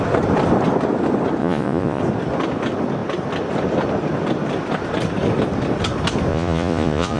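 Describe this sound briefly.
Narrow-gauge (1 ft 11½ in) train running along the line: a steady noise of wheels on the track.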